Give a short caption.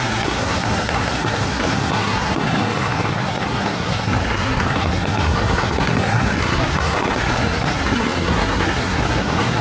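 Steady rain, a continuous hiss with many small sharp ticks of drops landing.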